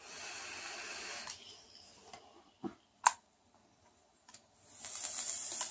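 A person breathing vapour from a vape mod: two long, faint breathy hisses, with two sharp clicks in between.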